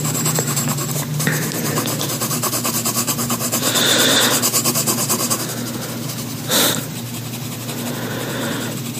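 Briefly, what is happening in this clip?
Graphite pencil shading on paper: faint, continuous scratching of the lead stroked back and forth to fill in an area.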